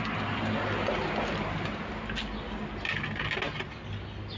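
Hands working with a cut-down plastic water-jug pot and the plant: a few short knocks and rustles, the loudest a little past three seconds in, over a steady low hum.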